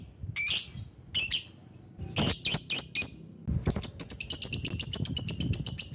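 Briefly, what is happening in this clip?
Lovebird chattering.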